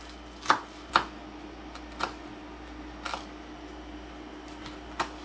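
Chef's knife chopping green onions and fresh herbs on a wooden cutting board: about five separate knocks of the blade on the board, spaced unevenly.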